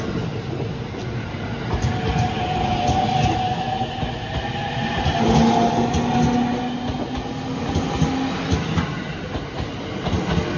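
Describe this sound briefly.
Sotetsu electric commuter trains passing close by, wheels clacking over the rails, with tones that rise and fall in pitch early on.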